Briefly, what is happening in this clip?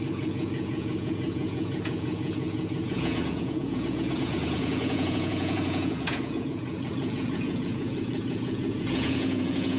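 Gen 3 6.0-litre LS V8 in a 1957 Chevy pickup running at low speed as the truck pulls out and rolls up close.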